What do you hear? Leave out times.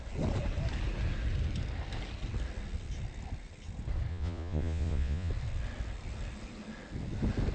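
Wind buffeting an action camera's microphone at riding speed on a mountain-bike descent, with the bike's frequent knocks and rattles over rough trail.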